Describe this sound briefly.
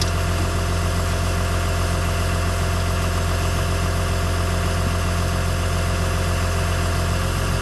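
Cat 315C L hydraulic excavator's diesel engine idling steadily, heard from inside the operator's cab as a deep, even hum.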